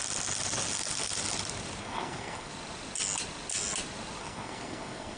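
Märklin H0 model train running on tinplate M-track: a high, rapid clatter of wheels on the metal rails that fades away about a second in. A little later come four sharp clicks in two quick pairs.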